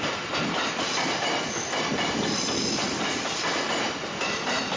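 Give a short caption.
JR East E257 series 5000-subseries electric train passing close by, its wheels clicking rapidly over the rail joints with brief high squeals now and then.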